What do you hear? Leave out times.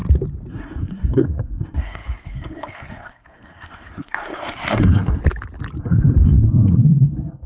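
Pool water splashing and gurgling against a phone's microphone as it is taken underwater, with two long stretches of loud, muffled underwater rumbling and bubbling.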